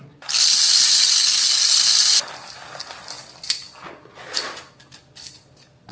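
A loud, steady hiss for about two seconds that cuts off sharply, then scattered light clicks and rattles of roasted coffee beans poured from a bag into the espresso machine's glass bean hopper.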